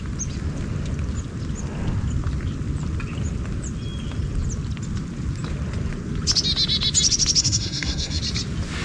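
Birds chirping over the steady patter of light rain on creek water. About six and a half seconds in, one bird sings a fast repeated trill for about two seconds, the loudest sound. There is a single click near the end.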